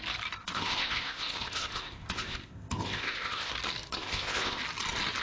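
Metal spoon stirring siput sedut snails in their shells through coconut-milk gravy in a wok: a busy run of small clicks and clinks as shells knock against each other, the spoon and the pan, easing off briefly a little before halfway.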